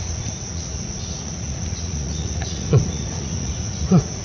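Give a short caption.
Insects chirring in a steady, high-pitched drone.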